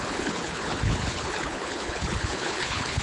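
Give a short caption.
A shallow stream rushing steadily over rocks in a small riffle.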